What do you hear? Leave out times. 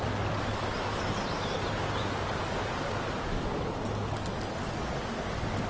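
Steady rush of creek water flowing past.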